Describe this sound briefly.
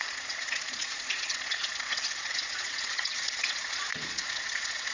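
Besan-coated chicken pakora pieces deep-frying in hot ghee: a steady sizzle thick with small crackling pops.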